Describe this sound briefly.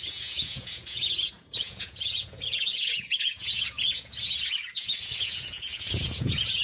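A flock of budgerigars chattering continuously with dense, rapid chirps and squawks.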